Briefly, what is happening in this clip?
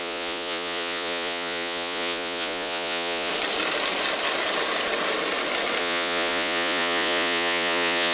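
N gauge model trains running on the layout's track: a steady rolling rattle of small wheels and motors, with light clicks.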